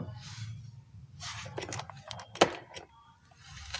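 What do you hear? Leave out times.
Handling noises of hands working refrigerator power-cable wires.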